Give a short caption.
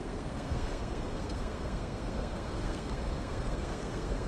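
Steady rushing of a fast river current, with a low rumble of wind on the microphone.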